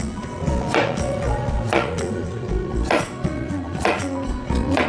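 Kitchen knife slicing through a delicata squash and striking the cutting board: five sharp chops about a second apart.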